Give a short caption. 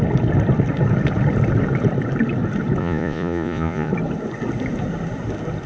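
Underwater sound through a camera housing: a scuba diver's regulator breathing and exhaled bubbles rushing and gurgling, swelling and fading in slow waves.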